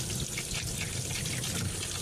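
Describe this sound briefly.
Steady running water from a garden hose pouring over a cleaned blue crab held in the hands and splashing into a utility sink, rinsing out the crab's body cavity.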